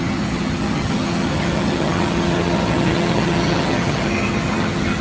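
Plamate 20-litre electric backpack sprayer running: its electric pump gives a steady hum while the twin-nozzle lance hisses out a fine mist.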